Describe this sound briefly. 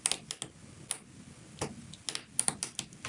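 Tactile push buttons on a breadboard clicking under a finger, pressed again and again in quick irregular runs, like typing.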